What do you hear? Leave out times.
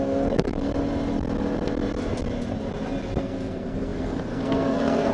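BMW M235iR race car's turbocharged straight-six heard from inside the cockpit under race load.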